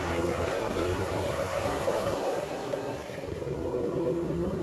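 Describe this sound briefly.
Vehicle engine and road noise heard from inside a moving cab: a steady low drone.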